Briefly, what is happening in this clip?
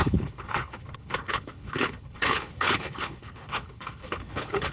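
Blister-carded die-cast toy cars being handled and shuffled on store pegs: irregular plastic and cardboard clicks, clacks and rustles.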